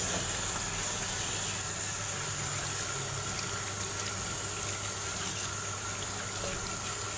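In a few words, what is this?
water tap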